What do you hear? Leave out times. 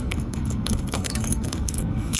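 Shattered back glass of an iPhone XR being scraped and pried off the phone's frame with a small blade: irregular sharp clicks, crackles and tinkles of breaking and loosening glass shards, over a steady low hum.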